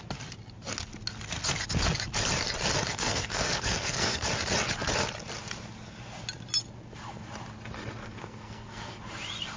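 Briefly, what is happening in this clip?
Split firewood knocking and clattering as the pieces are laid into a metal fire pit, a string of sharp wooden knocks.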